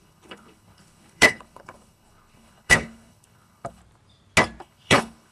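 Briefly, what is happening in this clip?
Metal cleaver striking a wooden chopping block as garlic is chopped.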